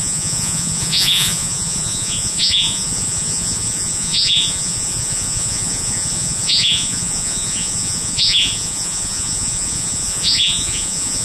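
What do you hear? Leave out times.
A steady, high-pitched drone of forest insects such as crickets.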